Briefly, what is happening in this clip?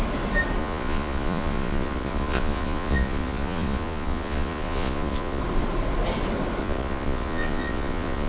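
Room tone of a quiet hall.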